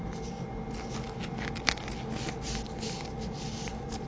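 A trading card being slid into a clear plastic sleeve and top loader: a run of faint plastic rustles and scrapes, with one sharp click about two seconds in.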